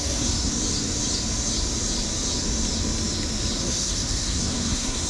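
Steady, high-pitched chorus of insects such as crickets.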